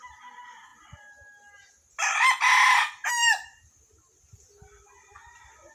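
White bantam rooster crowing once, about two seconds in: a loud crow of about a second and a half, broken into parts and ending on a falling note.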